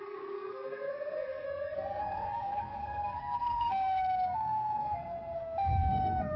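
A siren wail climbs in steps, then jumps back and forth between two pitches. A deep rumble swells in near the end.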